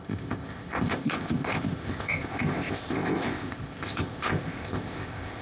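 Steel J-pin being worked back and forth in the front floating-mount bracket of a John Deere 400 mower deck: irregular sharp metallic clicks and scrapes as the stubborn pin sticks in its bracket.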